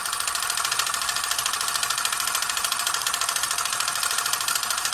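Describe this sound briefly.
A small engine or motor running steadily with a fast, even mechanical clatter.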